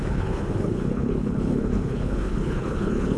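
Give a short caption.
Motorcycle engine running steadily at low speed, heard close up from the rider's seat, with street traffic around it.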